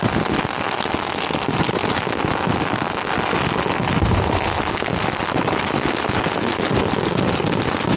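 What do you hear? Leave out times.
Dense, continuous crackle of many firecrackers going off at once, with a few deeper booms.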